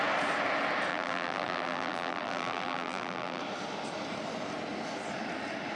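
Jet aircraft flying low past the crowd, its engine noise a steady loud rush that eases off over the first few seconds and then holds.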